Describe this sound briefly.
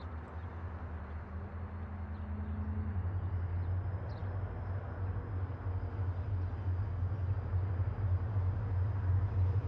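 Two ALF-class diesel-electric freight locomotives running light and approaching slowly, their engines giving a low pulsing note.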